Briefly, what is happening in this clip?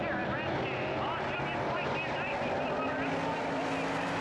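A pack of IMCA Sport Modified dirt-track race cars running together, their V8 engines overlapping and rising and falling in pitch as the field goes around the track.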